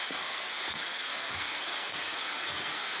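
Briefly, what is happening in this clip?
Small waterfall spilling down a rock face.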